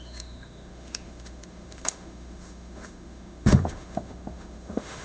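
Small plastic clicks and handling noise as the hinged panels of a small plastic Transformers toy are unlatched and flipped by hand, with a louder cluster of knocks and fumbling about three and a half seconds in. A few short high chirps come right at the start.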